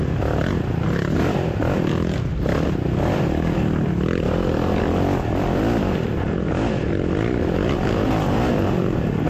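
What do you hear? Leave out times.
Onboard sound of a racing sport ATV's engine running hard under throttle on a rough dirt trail, with rattles and knocks from the machine bouncing over the ground.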